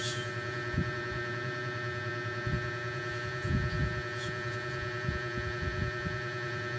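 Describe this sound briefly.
Steady electrical hum made of several constant tones, over irregular low thumps and rumbles.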